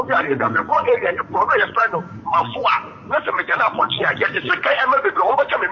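Continuous speech: a voice talking without a pause, in a language the transcript did not capture.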